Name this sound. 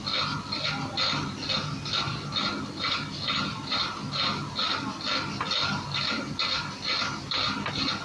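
mechanism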